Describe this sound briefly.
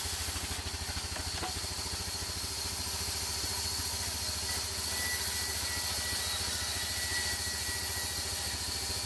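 Sawmill band saw running steadily with a low hum while margosa (neem) planks are ripped through it.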